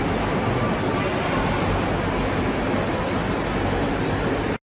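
Steady, even rushing noise with no distinct calls or tones, cutting off abruptly about four and a half seconds in, followed by dead silence.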